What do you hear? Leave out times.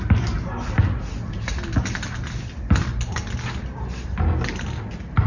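Aerosol spray paint hissing from a rattle can in short bursts, mixed with clicks from handling the can and rifle.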